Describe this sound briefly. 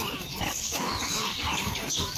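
A troop of rhesus macaques feeding, giving many short squeaky calls that rise and fall in pitch, with scuffling and rustling in dry leaves, over a steady high-pitched hiss.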